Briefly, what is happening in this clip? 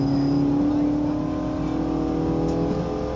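Mitsubishi Colt Lancer A73's 1882 cc Saturn 4G32 inline-four rally engine, heard from inside the cabin, pulling hard under acceleration.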